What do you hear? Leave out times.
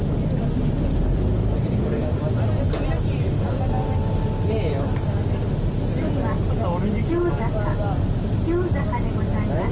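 Nissan Diesel KC-RM bus's FE6E inline-six diesel running at a low, steady pitch, heard from inside the cabin. Voices are heard over it throughout.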